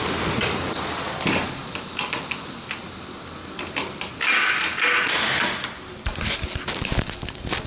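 Storm wind and rain muffled as a glass door is pulled shut, with a knock as it closes about one and a half seconds in. Indoors after that: a brief rushing noise, then a quick run of light clicks and taps on a tile floor.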